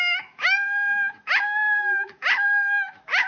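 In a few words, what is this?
puppy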